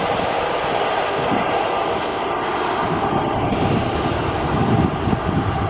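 Boeing 737 twin jet engines at takeoff thrust as the airliner lifts off and climbs out: a steady jet noise with a rough, crackling low rumble, swelling a little about three and a half seconds in as the aircraft climbs toward the listener.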